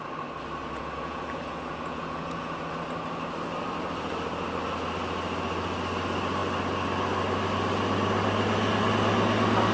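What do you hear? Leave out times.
Class 52 'Western' diesel-hydraulic locomotive D1015.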